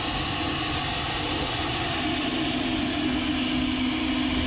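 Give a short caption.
UH-60L Black Hawk's T700 turboshaft engines running during start-up, a loud steady jet-like roar with the main rotor turning slowly.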